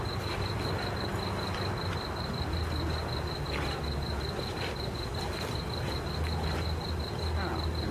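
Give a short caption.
Crickets chirping in a steady, high, pulsing trill, with a few scattered knocks of sparring weapons striking shield and armour.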